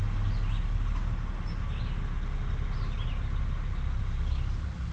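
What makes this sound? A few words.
truck engine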